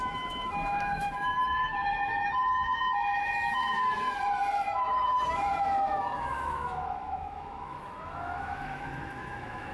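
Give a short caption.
Emergency vehicle sirens passing: a two-tone hi-lo siren alternating steadily.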